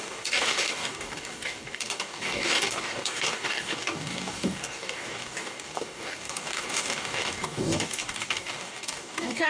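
Raccoons feeding on dry kibble and hot dog pieces: crunching, clicking and rustling from chewing and from paws and snouts in the food tray, with soft bird-like chittering calls from the young raccoons.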